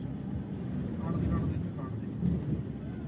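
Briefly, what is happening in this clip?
Steady low rumble of a vehicle moving through floodwater, with indistinct voices now and then.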